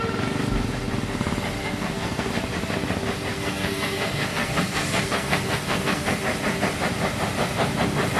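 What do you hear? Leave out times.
Steam locomotive working along the line, its exhaust giving a quick, regular run of chuffs over a steady hiss of steam.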